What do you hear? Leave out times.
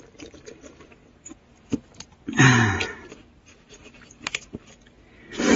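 Someone drinking water from a bottle: faint small clicks and swallows.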